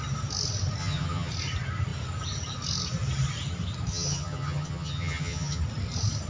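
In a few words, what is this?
birds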